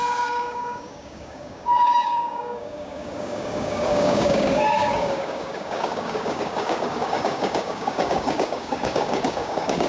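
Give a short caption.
WAP-7 electric locomotive horn sounding in several blasts.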